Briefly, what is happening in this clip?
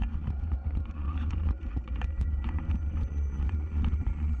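Mountain bike rolling along a leaf-covered forest trail, heard from a camera mounted on the rider or bike: a heavy steady low rumble with frequent sharp clicks and rattles as the bike goes over roots and leaves.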